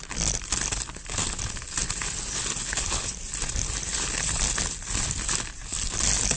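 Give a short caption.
Mountain bike tyres rolling over snow: continuous crunching and crackling, with many small clicks and knocks throughout.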